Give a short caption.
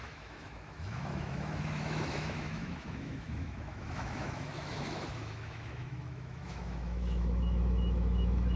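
Small waves washing onto a pebble beach, with a faint steady engine hum behind them.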